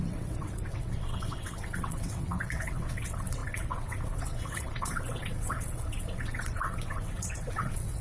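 Potato puri deep-frying in hot oil, the oil sizzling and crackling with scattered small pops, a few of them sharper.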